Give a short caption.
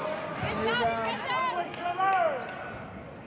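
A basketball being dribbled and bounced on a hardwood gym floor during play, with knocks throughout.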